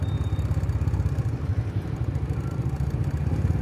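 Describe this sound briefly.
A motorbike engine running steadily at low speed, heard as an even low rumble with a faint background hubbub over it.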